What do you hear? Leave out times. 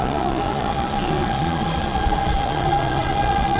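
Hanshin 5500-series electric train arriving at a station platform.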